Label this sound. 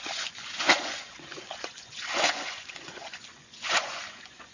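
water splash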